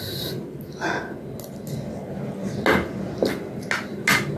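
Metal fork clinking against a ceramic plate while picking up noodles: several short, sharp clinks in the second half.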